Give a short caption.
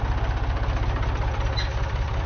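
Small farm tractor's engine running steadily as it drags a rear ripper shank through the roots of a tree stump.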